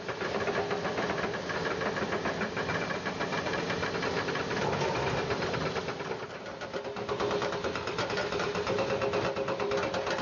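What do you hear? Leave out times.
Two excavator-mounted hydraulic breakers pounding on concrete pavement, a rapid, continuous hammering that eases off briefly a few times, breaking up the road surface.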